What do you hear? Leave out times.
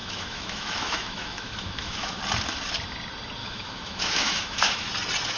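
Aluminium foil crinkling and crackling in short bursts as a frying pan is lifted off the foil-covered ironing press.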